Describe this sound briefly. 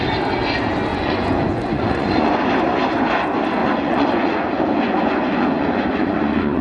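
Avro Vulcan bomber's four Rolls-Royce Olympus turbojet engines at display power as it banks overhead.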